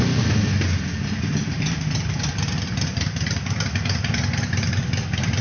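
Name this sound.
motorcycle engine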